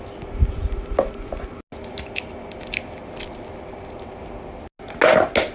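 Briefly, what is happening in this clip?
Light handling of silicone and plastic fidget toys: scattered soft taps, clicks and squishes over a faint steady hum.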